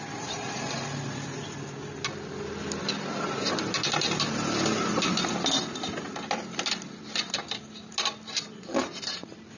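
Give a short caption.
Old tape wrapping being unwound and peeled off a knife handle, crinkling.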